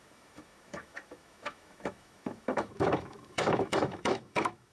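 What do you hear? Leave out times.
Rusty nails being pried and pulled out of an old weathered wooden plank with a hatchet's nail claw and pincers: repeated sharp knocks, clinks and scrapes of steel against nail and wood, coming in quick clusters.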